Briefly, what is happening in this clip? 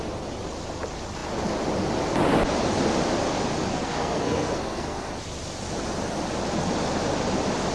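Waves breaking on a shore.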